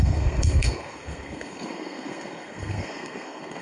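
A handheld training clicker gives two sharp clicks in quick succession about two-thirds of a second in, the marker signal telling the animal it did the right thing. A low rumble under the first second then fades, leaving near quiet.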